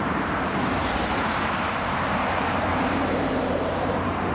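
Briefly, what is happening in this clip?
Steady noise of road traffic going past.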